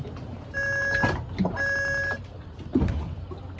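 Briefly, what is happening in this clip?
Telephone ringback tone from the Iridium GO! exec satellite hotspot's speaker as an outgoing call connects.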